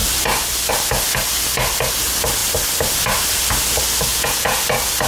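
Lean ground beef sizzling in a skillet as it browns, while a utensil chops and stirs it, clicking against the pan irregularly several times a second over the steady sizzle.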